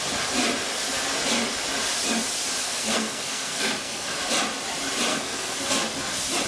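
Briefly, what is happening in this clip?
Peppercorn A1 Pacific steam locomotive 60163 Tornado pulling out: even exhaust chuffs with steam hiss.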